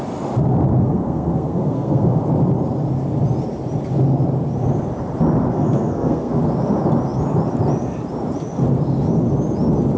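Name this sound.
thunder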